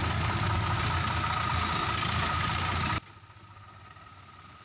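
Diesel engines of a Swaraj 744 FE tractor and a JCB 3DX backhoe loader running steadily close by; about three seconds in the sound drops suddenly to a faint steady background.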